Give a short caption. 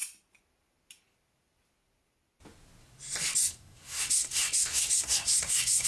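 Victorian carriage clock movement with a cylinder escapement running, heard close up: a few faint clicks.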